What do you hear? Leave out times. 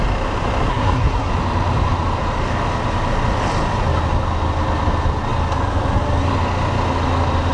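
Sport motorcycle's engine running steadily under way.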